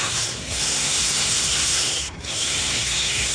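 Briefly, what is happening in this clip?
Power ratchet spinning out the upper intake manifold bolts.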